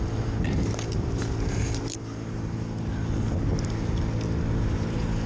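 An engine running steadily at a constant speed, with light metallic clinks and jingles of climbing hardware and chain, and a louder knock about half a second in.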